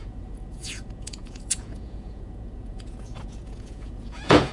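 Trading cards and their packaging being handled on a table: a few faint rustles and small clicks, then one sharp, loud snap near the end.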